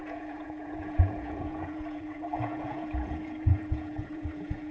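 Muffled underwater sound in a swimming pool, heard with the microphone submerged. There is a steady hum and a few dull low thumps, the loudest a little past the middle.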